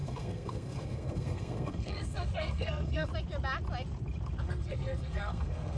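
Horse-drawn buggy underway: hooves clip-clopping at a steady walk-to-trot pace over the low rumble of the wheels and carriage. Laughter breaks in about one and a half seconds in and again near the end.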